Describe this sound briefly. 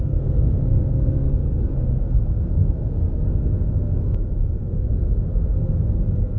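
Cabin sound of a Seat Ateca 2.0 TDI's four-cylinder diesel engine under hard acceleration, over steady wind and tyre noise.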